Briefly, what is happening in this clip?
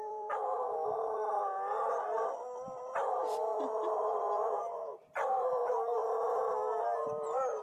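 Several dogs howling together in a long, drawn-out chorus, their overlapping voices rising and falling in pitch.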